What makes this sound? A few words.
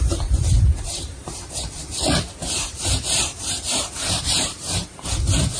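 paint brush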